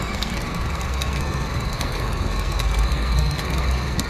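Low, steady mechanical rumble with a faint high whine above it, growing a little louder near the end: a small tracked security robot rolling along on its treads.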